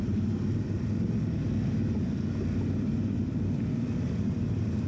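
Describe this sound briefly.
ATV engine running at a steady, even speed with a constant loud drone and no clear revving.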